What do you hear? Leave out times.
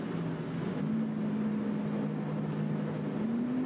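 Volvo B10BLE bus's six-cylinder diesel engine heard from inside the saloon while driving.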